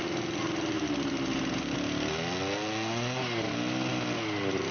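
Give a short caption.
Small engine of a lure-coursing machine running continuously, its speed rising and falling again and again as the lure is pulled ahead of the running hounds.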